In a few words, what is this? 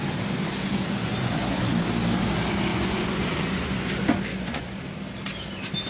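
car engine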